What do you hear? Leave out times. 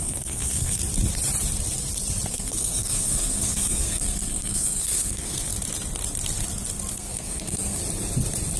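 Skewers of lamb chenjeh kebab with lamb-tail fat sizzling over glowing charcoal: a steady, high hiss.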